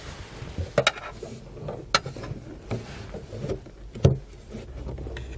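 Sharp plastic clicks and light knocks, a second or two apart, with rustling of wires and trim felt, as a screwdriver presses the release tab on a taillight wiring connector and the connector is worked loose.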